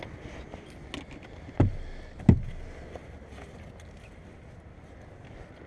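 Rear door of a car being opened and handled: a latch click, then two dull thumps about two seconds and two and a half seconds in, over steady outdoor background noise.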